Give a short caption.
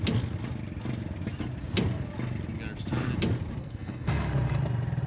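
Motorcycle engine of a sidecar tricycle running, with the sidecar clattering and knocking over bumps.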